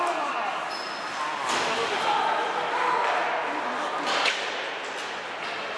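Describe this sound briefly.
Ice hockey game in an indoor rink: spectators calling out and shouting throughout, with sharp knocks and thuds of pucks, sticks and players against the boards.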